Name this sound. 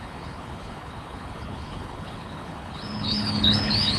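gull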